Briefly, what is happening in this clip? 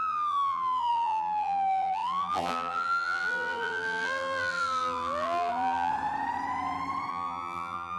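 Fire truck sirens wailing: at least two sirens overlap, each sweeping slowly up and down in pitch.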